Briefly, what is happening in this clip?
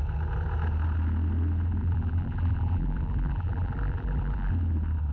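Racing go-kart engine at race pace, heard loud and close from the kart itself. Its note steps down and climbs back up a couple of times as it comes off and back onto the throttle through the corners.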